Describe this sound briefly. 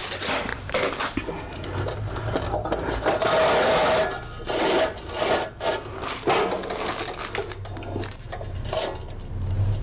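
Irregular metal scraping and clanking: a screwdriver used as a scribe scratching a cut mark into steel frame stock while the steel is handled and shifted.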